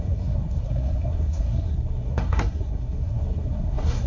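Steady low rumble, with a quick double knock about two and a half seconds in and a lighter knock near the end.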